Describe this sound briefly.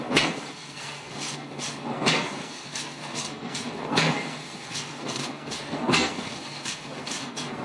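Heavy drilling machine boring into a red-hot iron forging.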